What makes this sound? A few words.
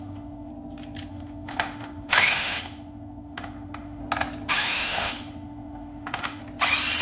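cordless driver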